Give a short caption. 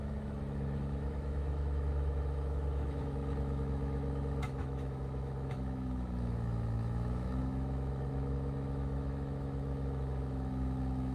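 Engine of a Lima cable power shovel running steadily as the machine digs, hoists and swings.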